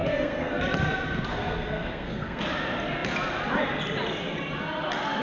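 Badminton rackets hitting shuttlecocks in a gymnasium: sharp hits about once a second from several courts, over a steady mix of players' voices and footsteps echoing around the hall.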